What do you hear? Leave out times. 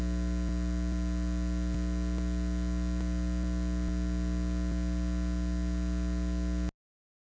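Steady electrical mains hum with a stack of overtones and no other sound.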